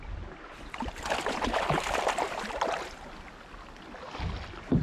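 A small hooked trout splashing at the surface beside a kayak, a rush of water lasting about a second and a half, followed near the end by one sharp knock against the kayak.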